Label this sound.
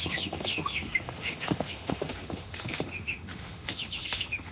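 chicken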